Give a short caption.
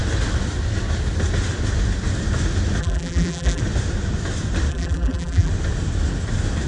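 Freight train cars (autoracks and tank cars) rolling past on the rails with a steady, loud rumble of wheels on track.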